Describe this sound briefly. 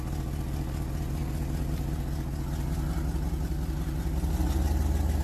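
Truck engine and drivetrain running at low speed, heard from inside the cab as a steady low rumble.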